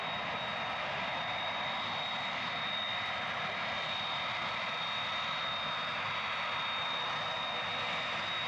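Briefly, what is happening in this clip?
Airbus A300-600ST Beluga's General Electric CF6-80C2 turbofans running at taxi power as the aircraft taxis close by: a steady jet noise with a high, constant fan whine.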